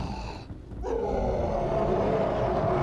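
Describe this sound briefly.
A few short noisy bursts.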